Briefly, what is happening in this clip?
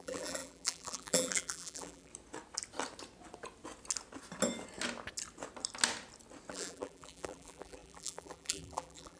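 Close-up eating sounds: chewing and biting on river mussels and their chilli topping, with many short sharp clicks and clinks of the shells and dishes throughout.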